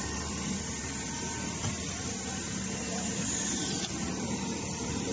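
Richpeace large-format automatic sewing machine running, a steady mechanical hum.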